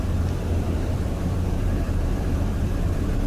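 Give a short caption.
A car driving with a steady low rumble, with a few faint ticks or clicks scattered through.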